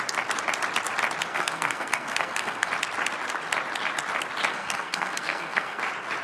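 Audience applauding, many hands clapping at once in a steady, loud round.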